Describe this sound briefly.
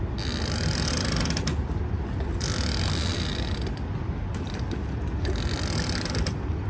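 A small boat on open harbour water: a steady low engine rumble, with four bursts of rattling hiss coming and going over it.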